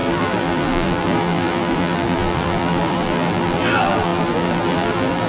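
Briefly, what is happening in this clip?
A steady, fairly loud rushing hiss, like a fan or a noisy microphone.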